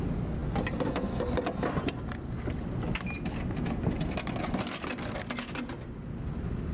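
Steady low drone of a ferry's engines, with a quick run of clicks and rattles from about half a second in until about five and a half seconds in.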